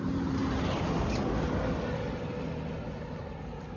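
A road vehicle passing close by: its noise swells to a peak about a second in and then slowly fades away.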